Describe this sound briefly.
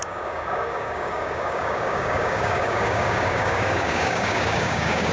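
A train passing on the line.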